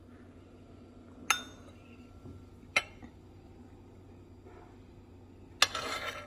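Stainless steel spoon clinking against a ceramic bowl and a slow-cooker crock while fat is skimmed off broth: three sharp clinks about one and a half seconds in, a second and a half later, and near the end, the last trailed by about half a second of noise.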